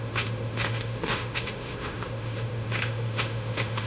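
A tarot deck being shuffled by hand: soft, irregular slaps and clicks of cards, the loudest about a second in.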